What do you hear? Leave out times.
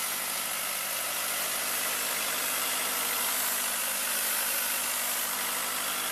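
Atlas Copco XAS towable air compressor's diesel engine running at a steady idle.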